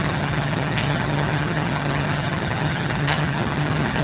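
A light truck's engine running steadily at low revs, with a few short sharp clicks over the hum.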